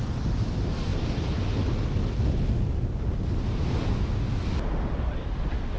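Wind buffeting the microphone in a heavy low rumble, over the wash of sea waves that swell and fade.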